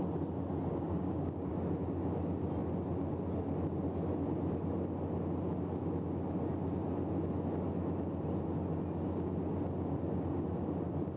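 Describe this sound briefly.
Airbus A321 airliner heard from inside the cabin in flight: the engines and the rushing airflow make a steady, even rumble with a low hum underneath, unchanging throughout.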